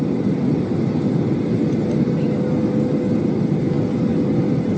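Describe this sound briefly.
Steady jet engine and airflow noise heard inside an airliner cabin on final approach, with a thin steady whine running through it.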